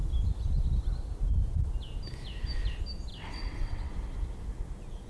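Wind buffeting the microphone in gusts, strongest about one and a half seconds in, with small birds calling in short, repeated high chirps.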